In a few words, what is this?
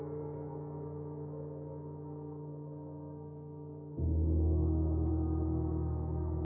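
gong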